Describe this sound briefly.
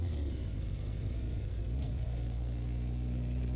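Honda CBR900RR's inline-four engine heard under wind rush on a helmet camera.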